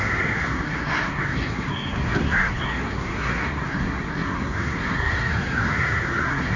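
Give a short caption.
A dense chorus of many birds calling at once, the calls overlapping without a break.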